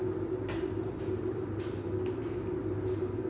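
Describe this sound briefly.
A few light metal clinks of a spoon against a stainless-steel pressure cooker, over a steady kitchen hum.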